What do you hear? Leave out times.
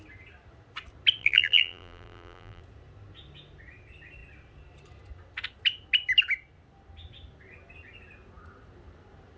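White-eared bulbul singing.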